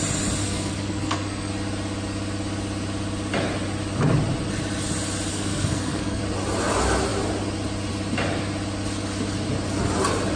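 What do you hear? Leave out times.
Automated jug palletizer cycling: a steady hum from its drives.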